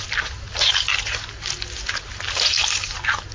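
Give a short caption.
Orange and pineapple juice being handled: irregular splashes, drips and trickles with scattered scrapes and clicks, over a low steady hum.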